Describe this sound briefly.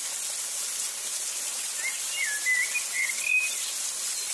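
Steady rushing of a waterfall.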